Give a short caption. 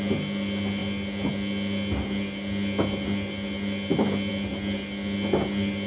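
Samsung front-loading washing machine turning its drum during the wash.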